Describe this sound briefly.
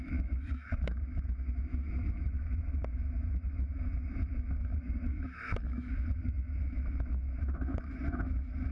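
Mountain bike riding over a rough dirt trail, heard from a handlebar-mounted camera: a steady rumble and rattle of the tyres and frame over the ground, with wind on the microphone and scattered knocks from bumps.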